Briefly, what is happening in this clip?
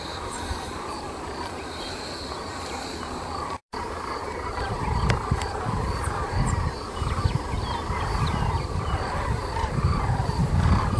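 A large flock of birds calling all at once: a dense chorus of many overlapping short calls.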